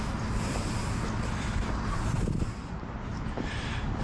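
Outdoor street background: a steady low rumble of road traffic and wind buffeting the microphone, with a short louder low gust about two and a half seconds in.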